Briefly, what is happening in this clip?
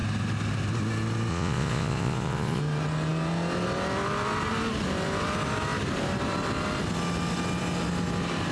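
Honda CB1000R's inline-four engine under way with wind rush at road speed.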